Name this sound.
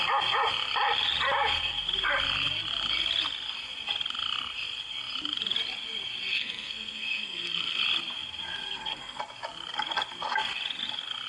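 frog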